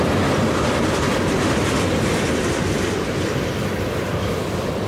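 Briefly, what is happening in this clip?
BNSF freight train's cars rolling past close by: a steady rumble of steel wheels on rail.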